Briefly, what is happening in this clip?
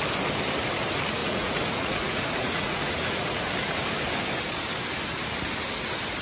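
Rushing water of a mountain stream spilling over rocks and a small waterfall.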